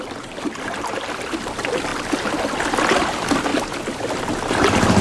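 Water lapping and splashing at a shoreline around swamped wooden boats, a steady wash that grows slightly louder. A low rumble comes in near the end.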